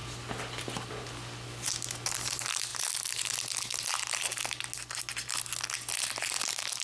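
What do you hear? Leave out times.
Foil trading-card pack wrapper crinkling and tearing as it is handled and opened.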